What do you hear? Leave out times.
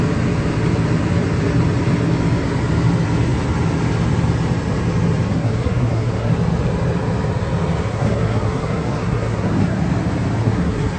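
Polti Cimex Eradicator dry-steam machine running in use.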